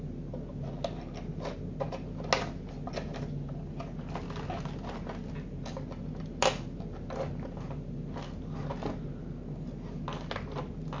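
Cardboard 3D puzzle pieces handled and pressed into place on the model: scattered light taps and clicks, the sharpest about two and a half and six and a half seconds in, over a low steady hum.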